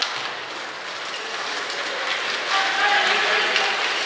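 Ice hockey in play in an arena: a steady hiss of skates on the ice with scattered sharp clacks of sticks and puck, and spectators' voices.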